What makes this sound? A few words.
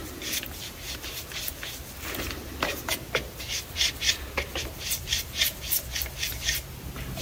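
resin stirring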